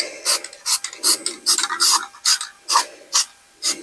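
A quick run of short rasping strokes, about two a second, from hand work on a small part of the generator's exhaust.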